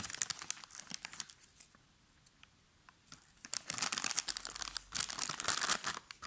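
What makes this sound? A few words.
snack bag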